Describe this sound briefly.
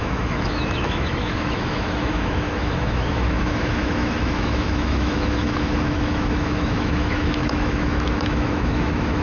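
Distant ex-DR V100-type diesel-hydraulic locomotive running slowly, a steady low rumble with a faint hum.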